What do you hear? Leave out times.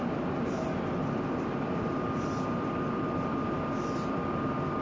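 Three short hissing puffs of aerosol smoke-detector test spray, fired at a ceiling smoke detector to set it off, over a loud, steady rumble and hum of ship's machinery.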